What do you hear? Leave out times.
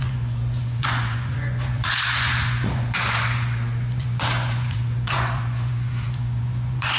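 Baseball fielding drill.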